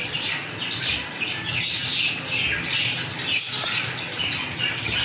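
Plastic-gloved hands massaging a masala and flour marinade into raw chicken pieces in a steel bowl: repeated wet squelching and squeaky rubbing, a few strokes a second.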